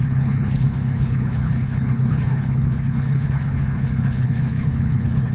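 Off-road vehicle's engine idling steadily at an even, unchanging pitch, with no revving.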